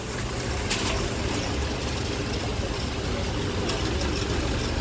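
Steady low hum of shop background noise, with a brief click about a second in.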